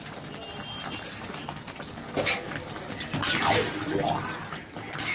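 Metal spatula stirring a thick cauliflower and potato curry in a metal karahi, stirring in sugar at the finish. It scrapes and knocks against the pan several times, loudest about halfway through, over the steady sound of the curry cooking.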